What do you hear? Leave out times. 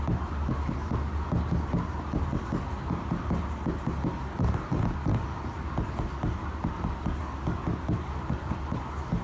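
Fingertips tapping quickly on a pool brick: many short, sharp taps coming in uneven runs and patterns.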